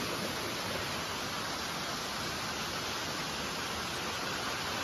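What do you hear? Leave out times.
Steady rush of running water from a shallow stream flowing over rocks.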